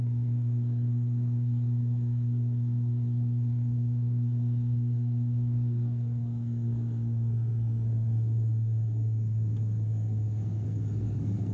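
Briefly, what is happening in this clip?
Turboprop airliner's propeller drone heard inside the cabin during the climb after takeoff.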